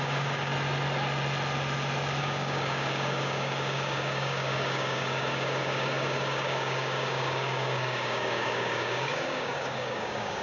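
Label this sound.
tractor engine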